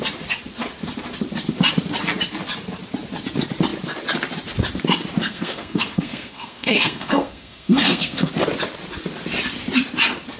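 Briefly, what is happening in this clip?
Small dog panting in quick, irregular breaths.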